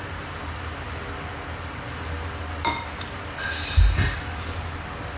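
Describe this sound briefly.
A spoon clinking against a glass mixing bowl and a frying pan as pancake batter is scooped and poured. A handful of short clinks.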